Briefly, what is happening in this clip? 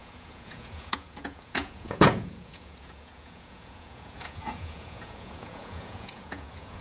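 Small metallic clicks and clinks of pliers and wire terminals being handled inside a plasma cutter's open sheet-metal case. They come scattered.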